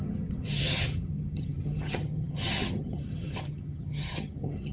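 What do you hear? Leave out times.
Close-up chewing and slurping of ramen noodles from a fork, with wet mouth clicks at irregular intervals.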